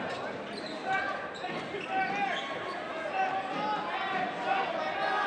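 Basketball being dribbled on a hardwood gym floor, with crowd voices in the echoing gymnasium.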